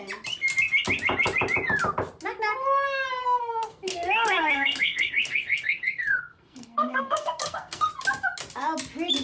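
Moluccan cockatoo chattering in a speech-like babble, with two drawn-out, pulsing high calls, one about half a second in and one near the middle that falls away at its end. The sound rings a little in the small tiled bathroom.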